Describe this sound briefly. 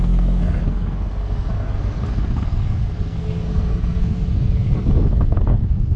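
Car engine and tyre noise heard from inside the cabin while driving slowly.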